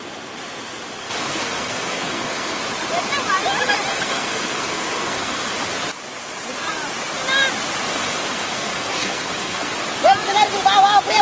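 Water pouring over a small weir into a shallow pool: a steady rushing sound that gets louder about one and a half seconds in. Men's voices call out now and then, louder near the end.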